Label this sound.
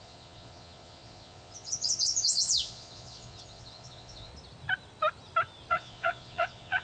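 turkey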